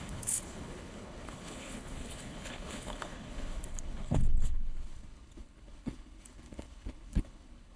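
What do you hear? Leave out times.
Handling and rustling.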